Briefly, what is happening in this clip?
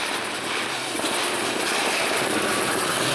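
Two rally cars at speed on a gravel stage, one after the other: a Mitsubishi Lancer Evolution.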